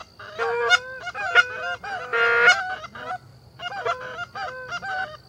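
Canada goose honks and clucks: a quick run of short calls with a brief lull about two and a half seconds in, live geese and the hunters' flute-type goose calls mixed together.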